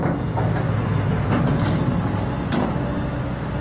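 Caterpillar hydraulic excavator's diesel engine running steadily under load as the machine swings and lowers its loaded bucket, with a few sharp clanks.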